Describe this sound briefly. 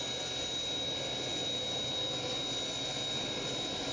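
Steady hissing roar of a steam locomotive standing in steam as the turntable slowly rotates it, with a constant high whine.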